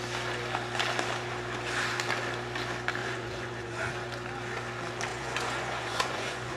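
Ice hockey play on a rink: skate blades scraping the ice and several sharp clacks of sticks and puck, over a steady low hum and distant voices.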